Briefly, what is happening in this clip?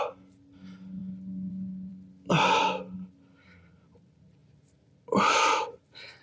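A man exhaling hard in time with dumbbell chest press reps.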